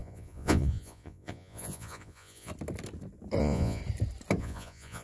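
Keys jangling and clicking as a pickup truck's door is unlocked and pulled open, with a drawn-out pitched creak about three and a half seconds in.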